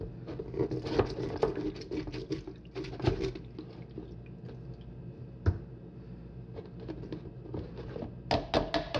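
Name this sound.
citrus juicer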